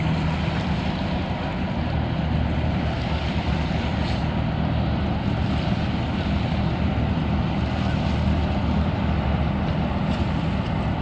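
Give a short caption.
FDNY fireboat cruising past at speed, its diesel engines giving a steady low drone, mixed with the wash of its wake. Brief gusts of wind hit the microphone now and then.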